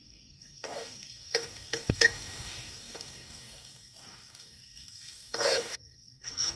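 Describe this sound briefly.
Taro root slices sizzling as they fry in hot oil in an aluminium kadai, while a metal ladle clinks and scrapes against the pan as slices are added and stirred.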